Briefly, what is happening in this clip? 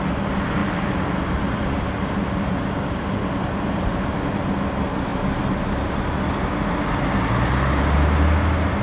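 Outdoor ambience of a steady high-pitched insect trill, crickets or similar, with a few passing road vehicles swelling and fading as low rumbles.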